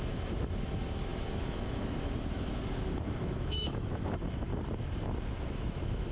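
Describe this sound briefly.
Motorcycle engine running steadily while riding, with wind rushing over the microphone.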